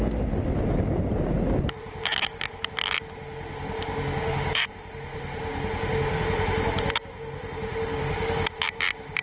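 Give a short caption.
Polaris General XP 1000 side-by-side's twin-cylinder engine driving.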